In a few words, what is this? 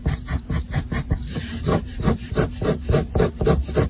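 pencil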